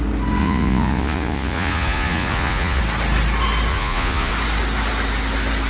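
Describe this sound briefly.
Automatic tunnel car wash at work: rotating wash brushes scrubbing a soapy car amid water spray, a steady, dense rushing noise.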